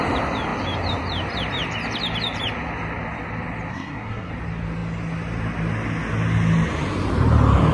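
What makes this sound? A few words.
seed finch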